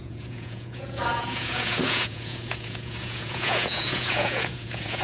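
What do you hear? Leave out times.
Pet nail clipper snipping a French bulldog puppy's claws: a few short, sharp clicks spread through a quiet stretch, over faint soft murmuring.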